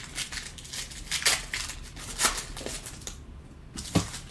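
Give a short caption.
Foil trading-card pack wrappers being torn open and crinkled by hand, an uneven rustling broken by a few short sharp clicks.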